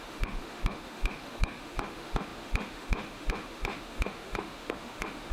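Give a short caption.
A wooden baton knocking on the back of a knife blade as it cuts a ring groove into a green bamboo pole.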